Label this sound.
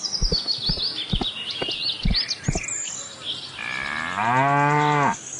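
cow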